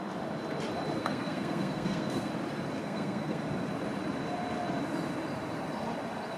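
Croydon Tramlink Stadler Variobahn tram pulling away: a steady rumble of wheels on rail with a thin, high, steady tone held from about a second in to near the end.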